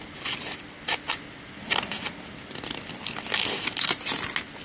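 Small paper booklet handled and folded between the fingers: a scattering of light paper rustles and short clicks, busiest from about three to four and a half seconds in.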